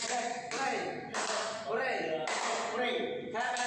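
Voices of a group of people with several sharp taps among them, a quick cluster at the start and then about one a second.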